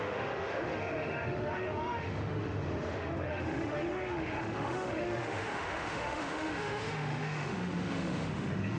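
Several dirt late model race cars' V8 engines running around the track, their pitch rising and falling as they rev, with voices nearby.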